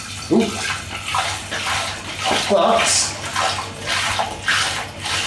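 Apple juice pouring from a carton through a plastic funnel into a demijohn: a running, splashing stream of liquid that rises and falls unevenly in level.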